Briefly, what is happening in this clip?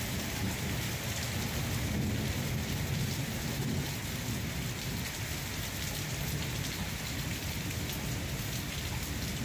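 Steady rain hissing.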